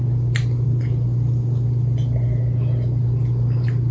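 A steady low hum with a faint high whine above it, and a single faint click about half a second in.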